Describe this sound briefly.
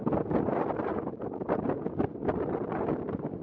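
Gusty wind rushing over the microphone, rising and falling, with its level changing abruptly several times.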